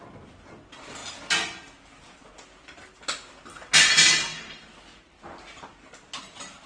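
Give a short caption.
A window being handled and worked on: scattered knocks and scrapes.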